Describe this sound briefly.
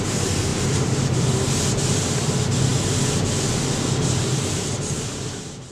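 A cloth rag rubbing raw linseed oil into an elm board.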